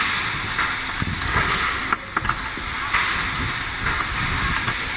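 Steady workshop machinery noise with a low rumble, and a few short sharp clicks between about one and two and a half seconds in.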